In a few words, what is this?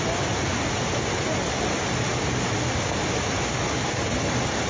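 running water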